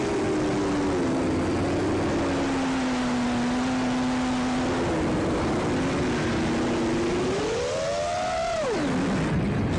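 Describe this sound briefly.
Brushless motors (Racerstar BR2507S) and tri-blade 7-inch props of an FPV quadcopter whining loudly, heard from the quad's onboard camera, the pitch rising and falling with the throttle.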